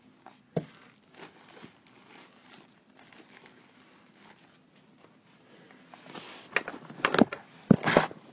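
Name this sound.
plastic wrapping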